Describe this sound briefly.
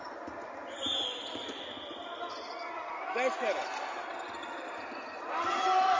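Basketball game sounds in a large hall: a ball bouncing on the hardwood court with sharp knocks throughout, over players' voices calling out.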